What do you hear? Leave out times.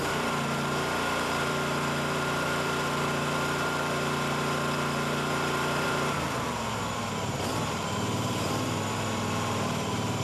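The SCAG Advantage walk-behind mower's 19 hp Kawasaki twin-cylinder engine running steadily at a stand. Its speed changes a few times.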